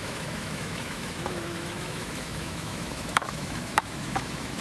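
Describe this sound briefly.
Steady splashing rush of water from a small park pond's inflow.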